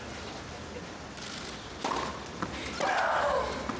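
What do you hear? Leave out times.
Tennis rally on clay.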